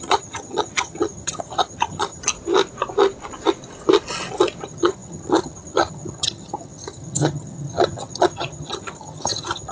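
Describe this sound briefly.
Close-miked chewing with the mouth.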